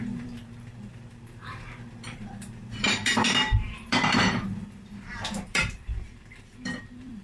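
Metal serving spoon scraping and clinking against a metal pot and a plate as boiled rice is served out: a few short clattering bursts about three and four seconds in, then lighter knocks.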